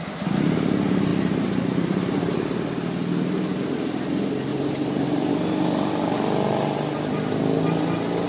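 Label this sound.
engine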